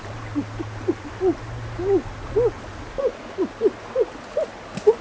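Chorus of animal calls: short rising-then-falling notes at several different pitches, repeating about two to three times a second.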